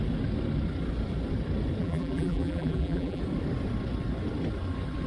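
Portable generator running steadily, charging a trolling-motor battery.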